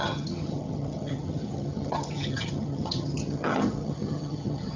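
Steel mixer-grinder jar and spoon knocking and clinking against a bowl as thick ground paste is scraped and shaken out onto minced meat: a few scattered short knocks, the loudest a little over halfway through.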